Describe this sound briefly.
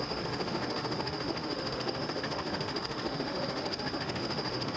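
Class 20 diesel locomotive's English Electric eight-cylinder engine running steadily under way, heard close by, with a steady high whistle above the engine noise and the train's running noise throughout.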